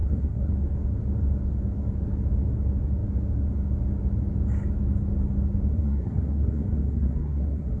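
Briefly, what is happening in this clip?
Container ship under way: a steady low rumble of the ship's engines and machinery, with a constant hum running through it.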